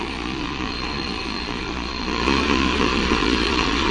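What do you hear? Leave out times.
JCB backhoe loader's diesel engine running steadily as the machine pushes soil with its front bucket.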